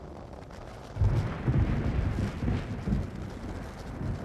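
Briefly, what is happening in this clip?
A low steady rush of noise.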